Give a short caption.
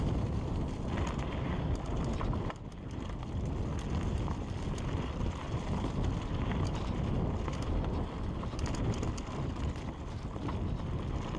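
A mountain bike riding fast down a dirt trail: tyres rumbling over the ground with wind buffeting the microphone, and the bike rattling and knocking on the bumps.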